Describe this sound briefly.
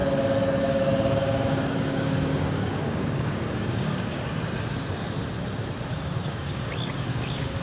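Electric RC plane's 1400kv brushless motor and propeller buzzing in flight.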